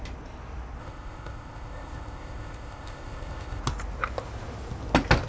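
A few light clicks and knocks of small objects handled on a wooden workbench, the loudest a quick pair about four and a half seconds in, over a low steady hum.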